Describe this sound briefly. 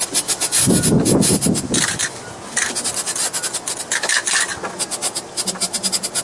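Aerosol spray paint can being shaken.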